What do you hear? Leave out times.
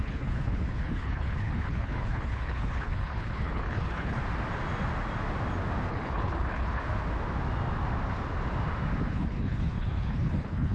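Steady road noise of a car driving in city traffic: a continuous low rumble of tyres and engine with a hiss of passing traffic.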